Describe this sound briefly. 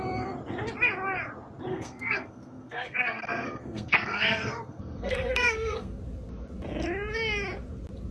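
Domestic tabby cat meowing over and over at a sleeping person to wake her.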